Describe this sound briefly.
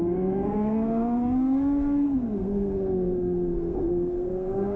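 Kawasaki Z800's inline-four engine pulling away and accelerating.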